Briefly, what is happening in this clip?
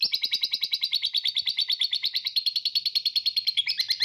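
Lovebird singing its long rattling ngekek trill.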